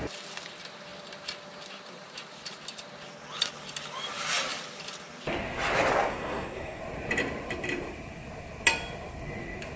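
Small metal bicycle parts being handled and fitted to a steel frame: scattered light metallic clicks and clinks, with one sharp click about eight and a half seconds in as the loudest.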